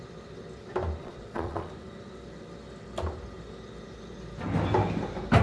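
Hard plastic lid and plastic bowl knocking together as they are handled: a few light separate knocks. Near the end comes a short scrape and then a sharper knock as a kitchen drawer is pulled open.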